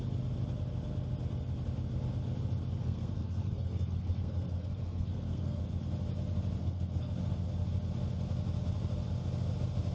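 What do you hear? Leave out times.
CSX freight train going by close.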